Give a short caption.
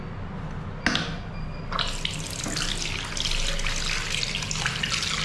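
A few clicks and a knock.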